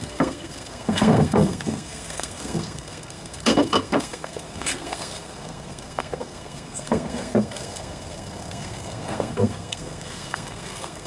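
Someone eating coconut-braised chicken thighs: chewing and wet, sticky food noises with irregular clicks and knocks of dishes, loudest about one and a half and three and a half seconds in.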